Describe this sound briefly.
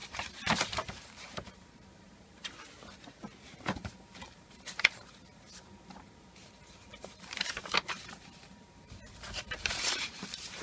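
Construction paper rustling and crackling in irregular short bursts as handmade paper cards are opened and leafed through by hand, a few handlings louder than the rest.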